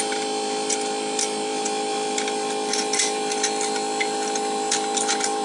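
Light metallic clicks and taps, scattered and irregular, the loudest about three seconds in, as a clamp is adjusted on a phone-repair heating plate. Under them runs a steady electrical hum from the bench equipment.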